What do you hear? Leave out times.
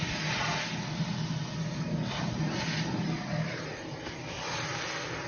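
Wet/dry vacuum cleaner running loudly while sucking water out of the bottom of a drained hot tub, a steady hiss over a motor hum.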